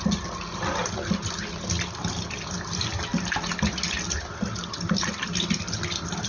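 Water running from a faucet over hands as soap is rinsed off, splashing into the sink, with small splashes throughout.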